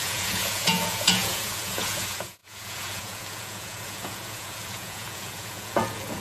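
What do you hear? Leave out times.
Minced meat and diced carrots sizzling as they fry in a pot, with a utensil stirring and scraping against the pot from time to time.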